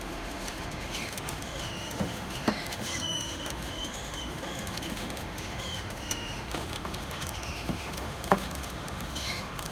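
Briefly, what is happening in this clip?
Mice scurrying and rustling through wood-shaving bedding.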